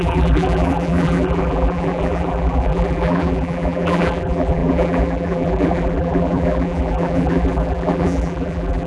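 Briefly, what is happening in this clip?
Toei Mita Line 6500 series train running, heard inside the passenger car.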